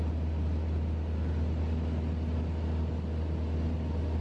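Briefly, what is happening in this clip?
Steady drone of a small propeller plane's engine and propeller, heard inside the cabin in flight: a deep, even hum with a few steady tones above it and a constant rush of noise, unchanging throughout.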